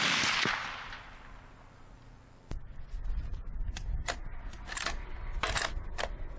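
A single .308 rifle shot from a Thompson/Center Compass bolt-action rifle: one sharp crack with about a second of ringing echo. A few seconds later the bolt is worked, giving a quick series of about five short metallic clacks.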